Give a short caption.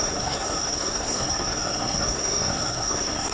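Crickets trilling steadily in one high unbroken tone, with a few faint, sharp clicks.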